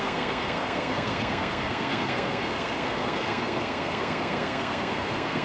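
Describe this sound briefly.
JR Freight container train passing on the embankment.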